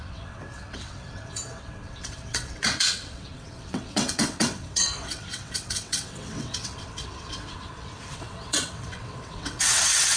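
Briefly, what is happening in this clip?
Sharp metallic knocks and clicks at a hydraulic shop press during work on a motorcycle crankshaft and connecting rod.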